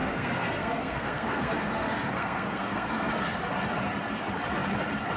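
Express train's passenger coaches running through a station at speed without stopping: a loud, steady rush of steel wheels on rails.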